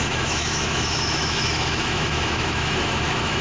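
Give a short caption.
Hardinge HC chucker turret lathe running with a steady, even hum.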